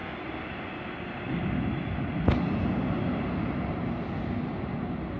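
Steady rumble of a red double-deck regional train in the station, with a single sharp click about two seconds in.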